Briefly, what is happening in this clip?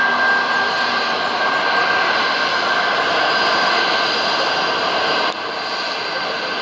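Boeing 737's twin jet engines running at low taxi power as the airliner rolls along the runway, a steady rushing hiss with several high whining tones over it.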